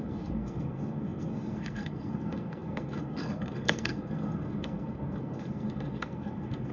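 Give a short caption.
Small clicks and taps of plastic and metal parts being handled on a motherboard while an M.2 heatsink and its tool-less latch are fitted.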